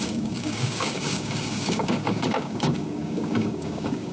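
Clothing being handled: rustling as a top is pulled out and held up, with a few sharp crinkling clicks about one and a half to two and a half seconds in.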